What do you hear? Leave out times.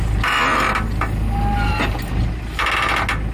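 JCB backhoe loader's diesel engine running steadily, while broken rock and rubble clatter out of the bucket into a steel tractor trolley in several rough bursts.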